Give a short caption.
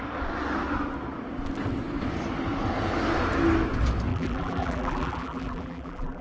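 Road traffic passing close by.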